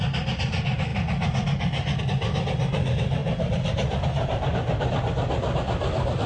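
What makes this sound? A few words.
steam train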